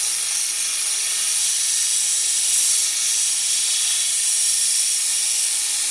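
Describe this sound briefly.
Belt grinder running with a steel dagger blade held against the belt: a steady, high grinding hiss over a faint motor hum, swelling and easing as the blade is moved across the belt.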